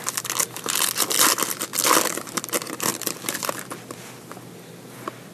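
Foil wrapper of a Bowman Chrome football card pack crinkling and tearing open, dense and crackly for the first two and a half seconds with the loudest rip just after two seconds, then only a few faint crinkles and clicks.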